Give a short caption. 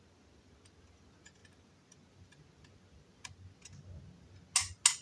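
Small hard plastic model-train parts being handled and pulled apart: scattered sharp clicks and taps.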